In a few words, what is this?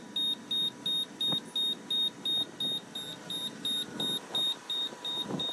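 backup alarm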